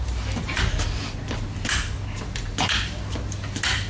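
A metal walking crutch tapping on a hard floor during a slow walk: four sharp taps, about one a second.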